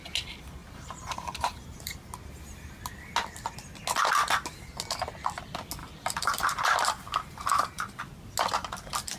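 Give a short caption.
Plastic stacking cups clattering as a cockatoo knocks down towers of them and scatters them across the ground: light scattered taps and knocks, with several louder clatters where whole stacks topple.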